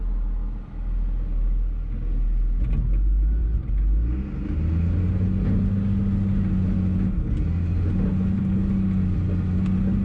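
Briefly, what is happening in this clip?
Diesel engine of an articulated rock truck running steadily, heard from inside its cab.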